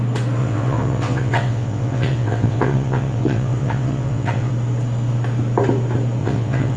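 Spatula scraping and knocking inside a plastic blender jar while emptying the batter, giving faint, irregular clicks every half second to a second over a steady low hum.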